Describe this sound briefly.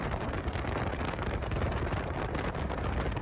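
Steady road and wind noise from a moving car, with wind buffeting the microphone.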